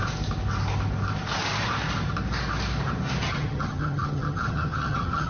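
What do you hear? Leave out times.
Graphite pencil drawing on a paper-covered board.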